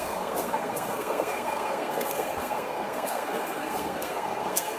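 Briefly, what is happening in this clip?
A sheet of paper folded and creased by hand, with faint crinkles and ticks over a steady background hum.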